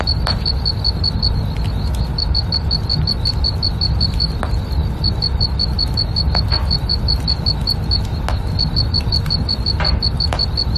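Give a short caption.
A cricket chirping in a steady, rapid, high-pitched pulse.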